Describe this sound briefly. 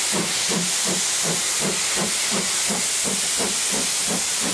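BR Standard Class 2MT 2-6-0 steam locomotive No. 78018 starting away with its train under a loud, steady hiss of escaping steam.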